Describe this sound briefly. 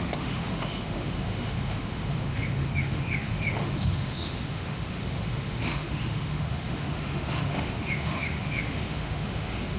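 Outdoor ambience: a steady low rumble with a small bird giving short, high, falling chirps in quick runs of three or four, several times over, plus a few faint clicks.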